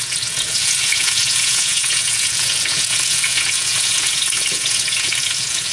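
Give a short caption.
Chopped onion and green chilies sizzling loudly as they hit the hot fat in a large aluminium pot, frying while a metal ladle stirs and clinks against the pot.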